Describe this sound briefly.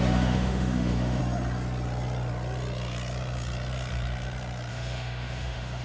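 John Deere 5310 tractor's three-cylinder diesel engine running steadily under heavy load as it drags a weighted sledge.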